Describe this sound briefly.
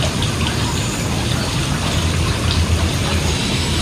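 Garden pond fountain spraying and splashing steadily onto the water surface.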